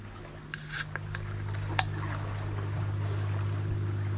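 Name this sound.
boat engine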